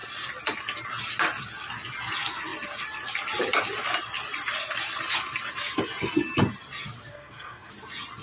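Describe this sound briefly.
Pork simmering in sauce in a wok, a steady bubbling hiss, while a ladle stirs it and clicks and scrapes against the pan.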